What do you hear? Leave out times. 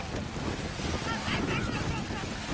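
Wind rumbling on the microphone over small waves lapping at a sandy shoreline, with a steady low hum underneath.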